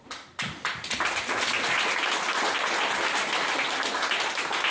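Audience applauding: a few scattered claps about half a second in, quickly swelling into steady applause.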